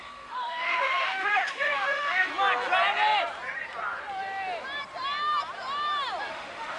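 A BMX starting gate drops with a single sharp clack right at the start, then spectators shout and yell excitedly without a break as the riders race away.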